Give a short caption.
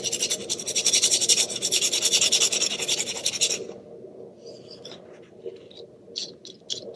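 Graphite point of a Faber-Castell 9000 HB pencil rubbed rapidly back and forth on an abrasive sanding block to shape the lead.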